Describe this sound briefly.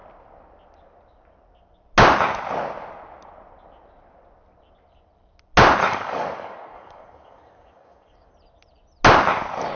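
Five .38 Special shots from a Smith & Wesson 442 J-frame snub-nose revolver firing 158-grain lead round-nose rounds.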